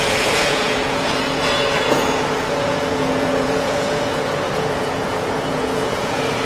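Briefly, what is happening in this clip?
Steady factory-floor machinery noise.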